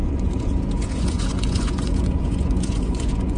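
Steady low rumble of a car's idling engine, heard from inside the cabin, with a few faint rustles and clicks of paper food wrapping.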